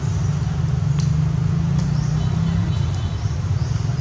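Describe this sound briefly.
Steady low rumble.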